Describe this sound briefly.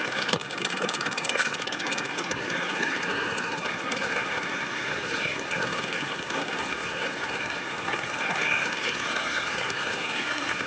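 Several Harley-Davidson V-twin motorcycles idling together, a steady engine sound with no revving.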